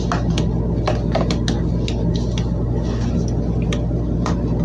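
Light, scattered clicks and crinkles of a paper cover being pressed down over a small glass jar and a rubber band being stretched and wound around the jar's neck, over a steady low hum.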